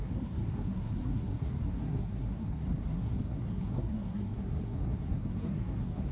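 Steady low rumble of airliner cabin noise heard from a window seat during the descent to land: engine and airflow noise.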